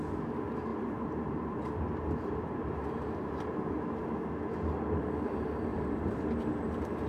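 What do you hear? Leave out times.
Passenger train coach pulling out of a station, heard from inside: the steady rumble and hum of the moving train.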